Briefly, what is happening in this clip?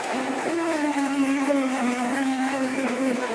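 Spectators applauding and cheering a run in a pesäpallo match, breaking out suddenly.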